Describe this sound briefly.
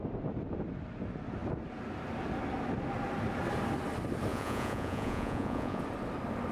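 Tram running along a city street, heard from inside the car: a steady rumble of wheels on the rails.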